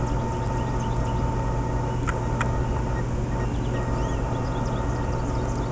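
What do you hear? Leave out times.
Pileated woodpecker pecking at the base of a tree stump.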